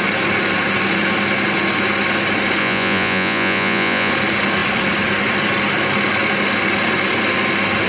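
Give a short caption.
Moulinex hand-blender motor on a chopper bowl, running steadily as its blade chops raw mutton mince with bread, onion and spices into kofta mixture.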